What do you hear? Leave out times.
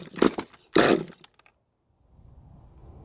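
Redcat Earthquake 3.5's small two-stroke nitro glow engine being cranked over in two runs of quick starting attempts.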